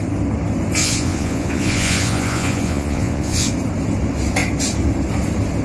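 Cotton bedsheet rustling as it is spread and shaken out over a hospital bed, in about four brief swishes, over a steady low hum.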